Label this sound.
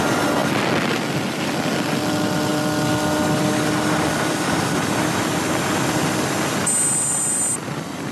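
motorcycle engine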